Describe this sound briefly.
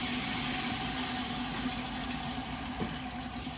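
Chicken broth poured from a carton into a cooking pot, a steady stream of liquid splashing in.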